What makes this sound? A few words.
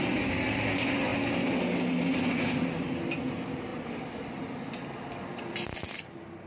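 arc welder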